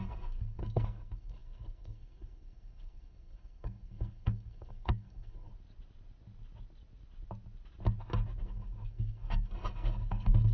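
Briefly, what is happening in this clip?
English mastiff and Pakistani bully dogs moving around a camera set on the ground: scattered scratches and taps from paws and noses on dry earth and against the camera, with panting up close.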